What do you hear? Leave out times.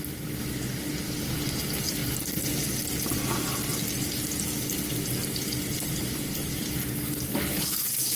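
Corn tortillas frying in hot oil in a skillet.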